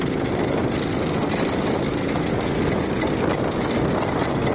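Belt-drive off-road go-kart running steadily as it drives over grass and a gravel driveway, its small engine mixed with the rough rumble of tyres on gravel.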